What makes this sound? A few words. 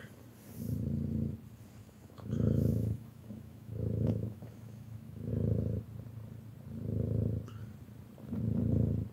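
cat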